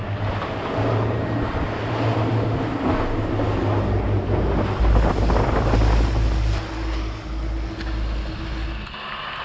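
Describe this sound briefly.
Boat powered by a Honda outboard running at speed across open sea, with water rushing past the hull and wind buffeting the microphone.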